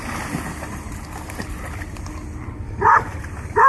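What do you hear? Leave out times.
A dog wading and splashing in river shallows.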